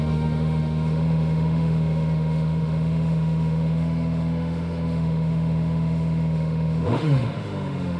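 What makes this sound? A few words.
motorcycle engine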